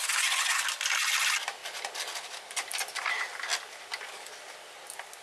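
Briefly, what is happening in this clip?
Depron foam sheet being handled and cut with a snap-off utility knife along a ruler.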